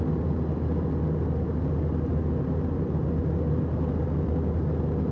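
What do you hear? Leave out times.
Steady, unchanging drone of an Airbus A319-100's jet engines and airflow heard inside the passenger cabin, a deep hum with a rushing noise over it.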